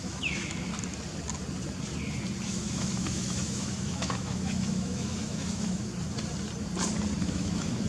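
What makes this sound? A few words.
engine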